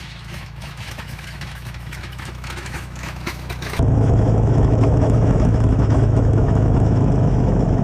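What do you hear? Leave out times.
Honda Foreman 450 ATV's single-cylinder engine pushing a snow plow down a driveway, growing steadily louder as it approaches.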